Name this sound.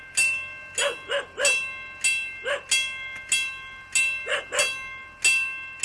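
crossing bell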